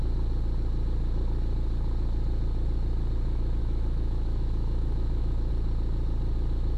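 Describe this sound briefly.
A steady low mechanical hum and rumble, unchanging in level and pitch.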